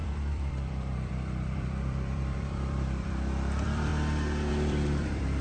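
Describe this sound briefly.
Can-Am Outlander 6x6 ATV on rubber tracks crawling slowly over rough, uneven ground, its engine running at low speed with the revs rising and falling.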